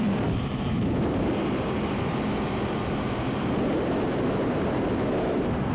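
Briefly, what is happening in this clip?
Donzi ZR go-fast powerboat engines running hard at high speed over a rush of water.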